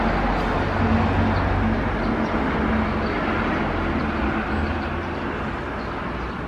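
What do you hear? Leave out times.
Jet airliner, an Embraer E175 with twin turbofans, at takeoff power climbing out.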